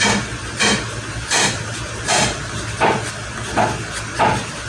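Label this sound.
colored pencil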